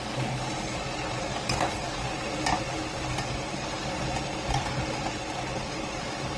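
A steady hum and hiss, with three short light knocks at about two, three and five seconds in. The knocks come as spätzle dough is pushed by hand through a perforated metal spätzle board resting on a pot of boiling water.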